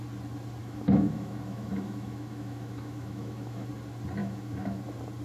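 A steady low hum, with one sharp knock about a second in and two fainter, softer sounds near the end.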